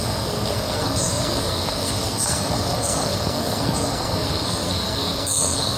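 Tropical forest ambience: a steady high drone of insects, with short high chirps coming every second or so, the loudest about five seconds in.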